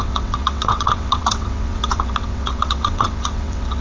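Typing on a computer keyboard: a quick, irregular run of key clicks with a short pause about halfway through, over a steady low hum.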